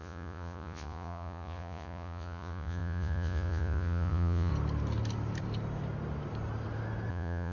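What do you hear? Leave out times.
Several police sirens wail at once, their pitch rising and falling in overlapping sweeps.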